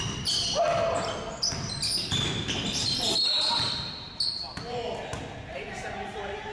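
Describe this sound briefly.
A basketball being dribbled and bounced on a hardwood gym floor during play, with players and coaches calling out indistinctly throughout. Everything echoes in the large hall.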